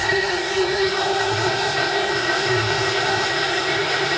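Handheld embossing heat tool running: a steady whine over rushing air from its fan, as it heats friction-pen ink until the lines fade.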